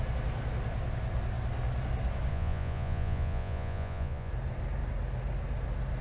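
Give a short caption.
Semi-truck tractor's diesel engine heard from inside the cab, a steady low drone as the truck drives slowly through a yard.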